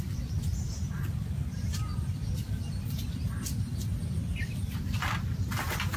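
Outdoor ambience: a steady low rumble with faint bird chirps. About five seconds in comes a short run of crackles and scrapes.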